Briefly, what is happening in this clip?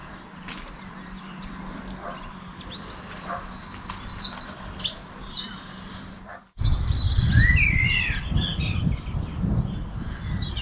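Small songbirds chirping and singing.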